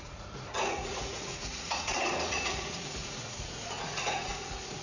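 Minced-meat skewers sizzling on a hot gas grill grate, the hiss starting about half a second in. Metal skewers clack against the grate twice, once about one and a half seconds in and more loudly near the end.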